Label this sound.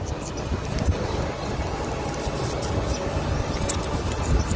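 parakeet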